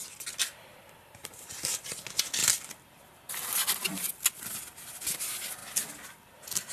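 Plastic packing material and foil-lined padded bags rustling and crinkling as they are handled, in irregular spells with scattered sharp clicks and taps.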